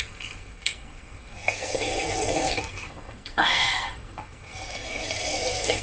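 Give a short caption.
A person sipping and slurping a drink from a mug.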